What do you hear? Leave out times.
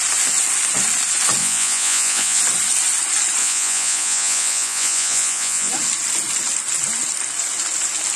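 Swiss chard leaves cooking down in a frying pan with garlic and oil, a steady sizzling hiss as the wet leaves give off their water.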